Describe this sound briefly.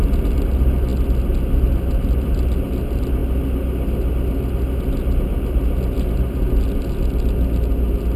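A car driving at low speed on a snow-covered road, heard from inside the cabin: a steady low engine and road rumble.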